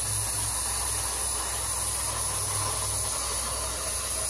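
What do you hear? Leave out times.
Cheap plasma cutter arc hissing steadily as it cuts through the painted steel dash of a 1971 Ford F100 cab, crackling and sputtering at times, which the operator puts down to the paint on the metal.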